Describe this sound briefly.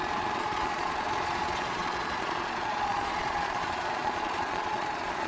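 Diesel engine of a DT-75 crawler tractor, a combine harvester's engine fitted in place of the original, running steadily under load as the tractor crawls through mud. A thin, steady whine sits over the engine note.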